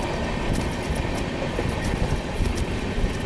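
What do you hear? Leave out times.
Double-decker express train running at speed: a steady rumble and rushing noise of the coaches on the track.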